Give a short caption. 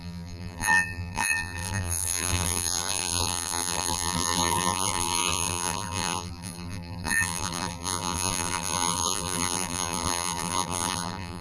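Glasses and tableware clinking: four sharp, ringing clinks spread through.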